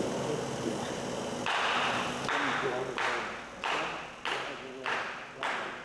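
A small crowd clapping in unison, a steady beat of about three claps every two seconds that starts about two seconds in.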